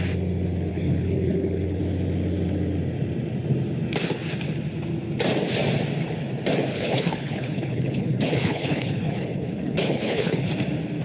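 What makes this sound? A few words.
fireworks cake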